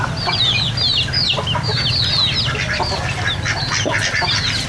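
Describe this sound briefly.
A flock of chickens calling: a dense, continuous chorus of short, high, falling peeps with some lower clucks mixed in, over a faint low hum.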